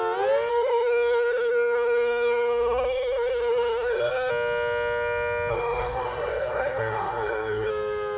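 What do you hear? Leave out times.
Rotating siren sounding a chord at full blast.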